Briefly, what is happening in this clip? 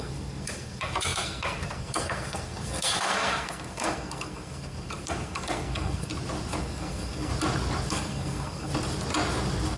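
Small clicks, ticks and scrapes of a screwdriver turning out screws from the metal and plastic chassis of an inkjet printer, with a few louder scrapes of parts being handled.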